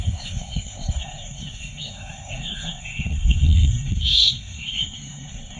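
Small birds chirping repeatedly, over a low rumble on the phone's microphone that swells about three and a half seconds in.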